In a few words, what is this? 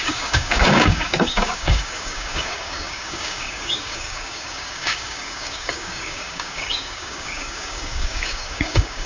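digging tool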